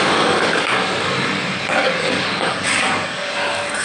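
Four sharp knocks and clinks of kitchenware against crockery, the loudest two about a second apart and two lighter ones close behind, over a low background noise.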